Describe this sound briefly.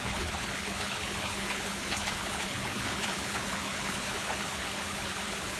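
Heavy rain falling steadily.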